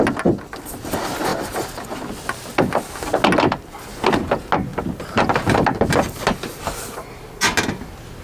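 Aluminium-framed solar panel being slid and set down into plastic corner mounting brackets: a run of irregular scrapes and knocks, the loudest right at the start and about three and a half seconds in.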